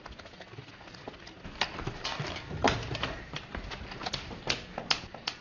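Footsteps on a hard, polished floor: shoes clicking at a walking pace, getting louder and closer from about one and a half seconds in.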